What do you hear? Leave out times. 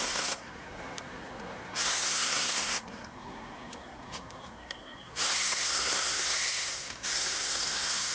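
Makita DUC101 12 V cordless pruning chainsaw cutting through a small tree trunk in several runs.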